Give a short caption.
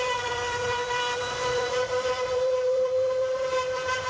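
Trim-router spindles on a multi-head CNC wood router running while cutting into a wooden board: a steady high-pitched motor whine that wavers slightly in pitch, over a low rumble.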